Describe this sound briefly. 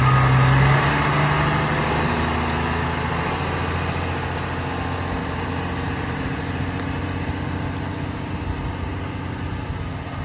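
High-clearance high-water rescue truck driving past on a wet road.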